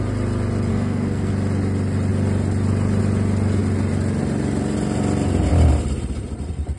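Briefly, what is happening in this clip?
Small gasoline engine of a homemade cable winch running steadily.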